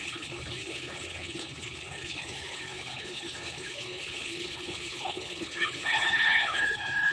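Steady running water in a koi pond. About six seconds in, a loud, long held call of about a second and a half rises over it.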